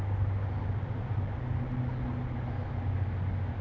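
Steady low rumble, with a faint hum coming and going about halfway through.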